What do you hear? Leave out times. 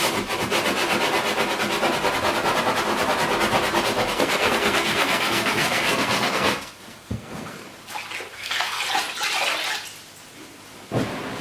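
Small dish scrub brush scrubbing wet foam leather cleaner into a leather couch cushion.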